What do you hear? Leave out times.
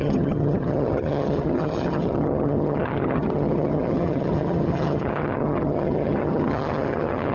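Skateboard wheels rolling fast down asphalt, a steady loud roar mixed with wind noise on the microphone.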